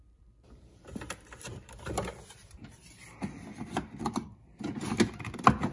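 Keurig single-serve coffee maker being handled: an irregular run of plastic clicks and clunks as its buttons are pressed and the lid is worked. The loudest is a sharp snap near the end as the lid handle is pressed shut.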